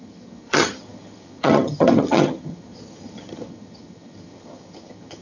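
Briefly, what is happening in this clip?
Hard clacks and knocks as a polishing disc is laid onto the metallographic grinder/polisher's magnetic turntable and the sample holder is fitted under the head.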